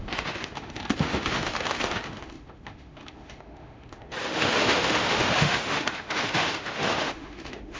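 Plastic bags around bakery bread crinkling and rustling as they are handled. There are two stretches of crackling, the second louder and longer.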